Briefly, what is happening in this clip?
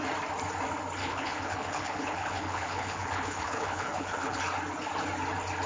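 Heavy rain falling steadily on a corrugated sheet roof and splashing onto a flooded concrete courtyard, with runoff pouring off the roof edge. A dense, even hiss sprinkled with the small ticks of individual drops.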